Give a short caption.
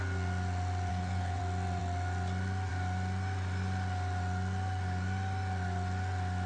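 Oliver 770 tractor's six-cylinder engine running steadily at wide-open throttle under load, pulling a 10 ft John Deere RWA disc harrow in fourth gear, with a steady whine over the engine note.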